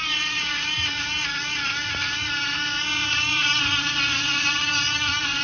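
Dremel rotary tool running with a wire-brush attachment, scrubbing green corrosion off a copper coin. Its steady high whine wavers a little in pitch as the brush works against the coin.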